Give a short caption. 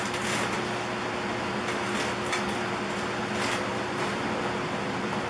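Light metallic taps and clinks of a small hammer on a thin tin coffee can, in scattered clusters, over a steady background hum.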